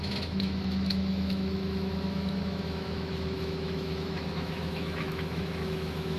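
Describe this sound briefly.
Hitachi Zaxis crawler excavator's diesel engine running steadily as it digs mud, with a higher steady tone over the engine that breaks off and returns, and a few sharp clanks.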